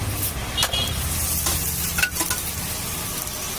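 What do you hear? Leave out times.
Stuffed paratha frying on a flat iron tawa: a sizzle over a steady low rumble, with several sharp clicks and scrapes of a metal spatula on the pan.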